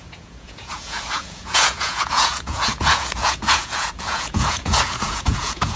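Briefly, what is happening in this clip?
A wide flat paintbrush rubbing acrylic paint across a stretched canvas: quick, repeated scratchy strokes in bursts, with a couple of short pauses between them.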